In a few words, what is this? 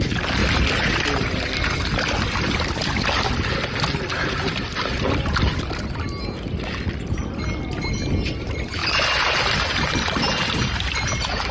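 fish splashing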